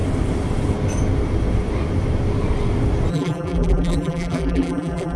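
Mumbai suburban local train moving along a station platform, heard from inside the coach: a steady rumble with a faint low hum.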